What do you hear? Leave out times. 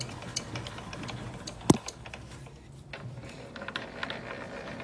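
A metal lathe's handwheel being wound by hand with the spindle stopped, feeding the tool up toward the work: a run of small mechanical clicks and ticks.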